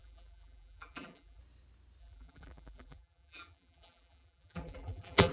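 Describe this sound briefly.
Low steady hum of a wood lathe running, with light knocks and rubbing of a metal turning tool against the tool rest and workpiece.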